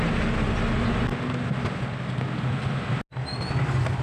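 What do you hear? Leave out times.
Screwdriver backing out screws from the plastic back panel of a portable party speaker: scattered small clicks and scrapes, most of them in the later part.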